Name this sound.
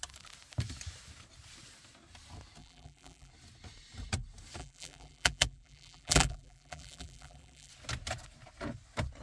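dashboard trim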